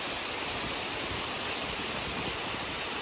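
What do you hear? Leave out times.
Steady outdoor rushing noise with no distinct events. A low rumble swells.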